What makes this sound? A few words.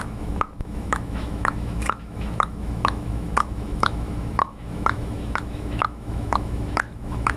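click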